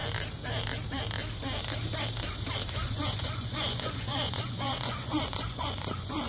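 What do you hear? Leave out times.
Insects calling outdoors.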